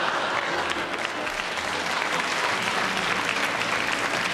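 Studio audience laughing and applauding, a steady wave of clapping that holds through the whole stretch.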